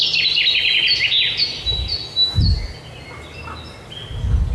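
Birds chirping: a quick run of short, falling chirps, many a second, that thins out after about two and a half seconds into fainter, scattered calls. A brief low rumble of wind on the microphone comes in the middle and again near the end.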